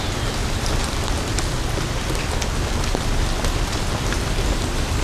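Steady rain falling, an even hiss with a few single drops ticking close by.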